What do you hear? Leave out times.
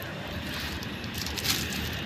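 A plastic bag being handled outdoors, with a few brief rustles of the plastic.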